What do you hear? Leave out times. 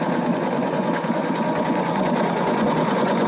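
Husqvarna Viking Designer Diamond Royale sewing machine running steadily, sewing a side-motion appliqué stitch.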